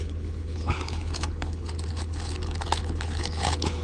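Guava leaves rustling and crinkling as a handful is pulled out of the top of a plastic jar, with many quick irregular crackles.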